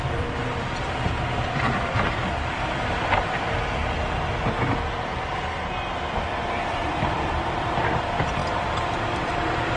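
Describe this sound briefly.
Excavator's diesel engine running steadily under work, with a hydraulic whine and occasional sharp knocks of the bucket and rock.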